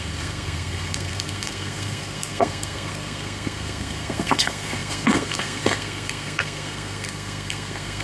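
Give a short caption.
Light handling of paper craft materials on a desk: a few scattered soft taps and clicks.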